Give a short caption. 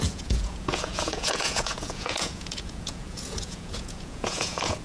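Cardstock and a sheet of foam adhesive dots rustling and clicking as the dots are peeled off their backing and pressed onto a paper piece. The small handling noises come irregularly.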